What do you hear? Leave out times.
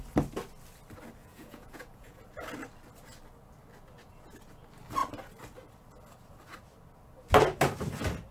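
Gloved hands handling and opening a small cardboard Luminaries trading-card box: a few scattered taps and rubs.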